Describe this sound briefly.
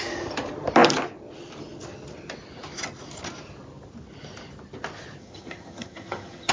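Scattered light knocks and clicks of handling.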